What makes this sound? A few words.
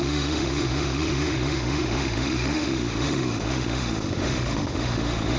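dirt bike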